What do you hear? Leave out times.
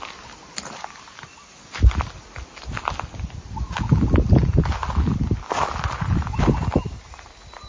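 Footsteps crunching irregularly on loose gravel.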